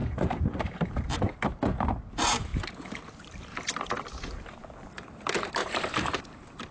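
A run of knocks, clunks and rattles from gear being handled aboard a fishing kayak, with a short hiss a little past two seconds in and another cluster of clicks and knocks near the end.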